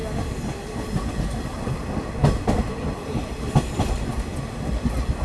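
KiHa 47 diesel railcar running along the track, heard through its open door: a steady rumble of engine and wheels, with sharp wheel knocks over the rail joints, the loudest about two and three and a half seconds in.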